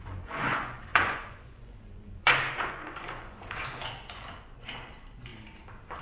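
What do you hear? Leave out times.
Metal saw chain clinking and rattling as it is picked up off a workbench and fitted over a chainsaw's bar and sprocket, with a few sharper knocks of metal on metal.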